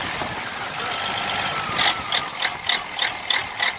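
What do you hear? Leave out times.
Caterpillar 3406B inline-six diesel in a 1995 Freightliner FLD120 idling, close up in the engine bay.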